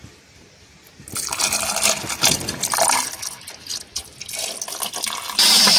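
Liquid blue pigment being poured and scraped into a bucket of lime plaster, with irregular wet slopping and clicks. About five and a half seconds in, a drill-driven paddle mixer starts suddenly and runs steadily, churning the plaster.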